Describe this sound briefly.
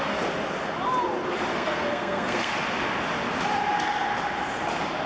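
Ice hockey game in a rink: a steady hiss of play on the ice, with several sharp clacks of sticks and puck, and distant voices calling out.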